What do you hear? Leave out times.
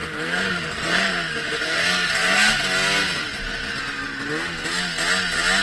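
Ski-Doo snowmobile engine running as the sled rides across snow.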